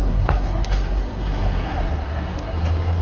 Sound effects > Natural elements and explosions
Koa walking on stone1
floor, stone, walking